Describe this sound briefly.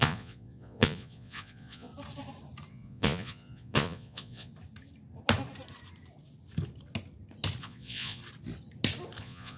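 A bolo knife striking a coconut again and again.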